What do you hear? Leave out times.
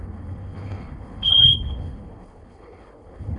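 FrSky Taranis Plus radio transmitter sounding its bind-mode beep.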